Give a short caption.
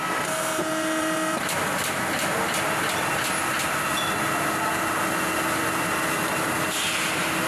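Motor-factory production-line machinery running: a steady mechanical hum with a few held tones.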